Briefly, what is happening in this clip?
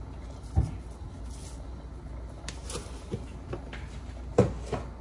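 Kitchen handling sounds.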